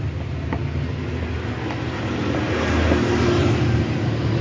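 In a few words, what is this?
engine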